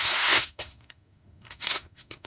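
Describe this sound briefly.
Steel kitchen knife slicing through a sheet of paper to test its sharpness: about ten short, scratchy tearing cuts.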